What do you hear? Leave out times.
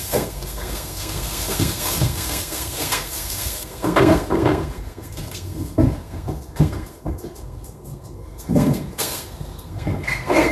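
Plastic shopping bags rustling as groceries are unpacked and set down on a table.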